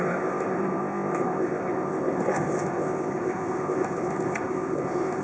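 Cabin noise of an Airbus A320 taxiing, its jet engines running at idle: a steady hum with a few fixed tones over it and a couple of faint knocks.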